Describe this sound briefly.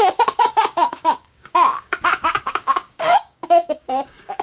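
A baby laughing.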